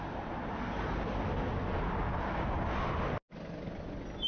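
Road traffic noise, a passing vehicle swelling louder, that cuts off abruptly about three and a half seconds in. Near the end comes a short high-pitched squeal that falls slightly in pitch.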